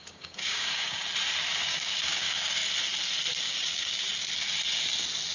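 Ground masala paste going into hot, foaming butter and oil in a pan. A faint crackle jumps to a loud, steady sizzle about half a second in, with light crackling through it.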